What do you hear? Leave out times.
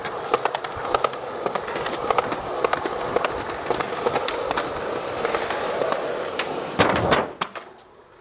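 Skateboard wheels rolling over concrete, broken by repeated sharp clacks of the board hitting the ground.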